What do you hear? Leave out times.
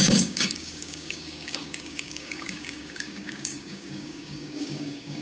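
Homemade Beyblade with a flat attack tip skidding and clattering loudly across a cardboard-lined stadium just after launch.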